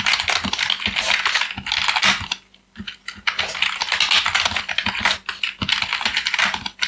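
Typing on a computer keyboard: quick runs of keystroke clicks, with a short pause about two and a half seconds in.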